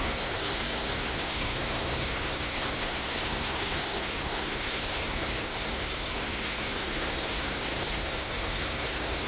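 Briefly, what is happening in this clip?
Steady rain falling: an even hiss with occasional faint ticks of single drops.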